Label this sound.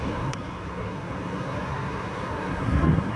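jet airliner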